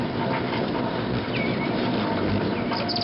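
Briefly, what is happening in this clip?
Hummingbirds at nectar feeders.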